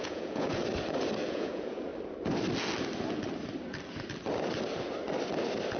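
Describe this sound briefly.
Consumer aerial fireworks bursting overhead.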